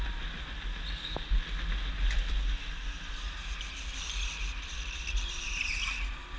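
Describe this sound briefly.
Go-kart driven at speed, heard from onboard: a steady low rumble of wind and vibration.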